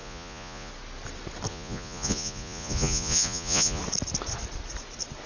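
Rustling and soft clicks of handling noise as a handheld phone camera is moved, loudest about three to three and a half seconds in.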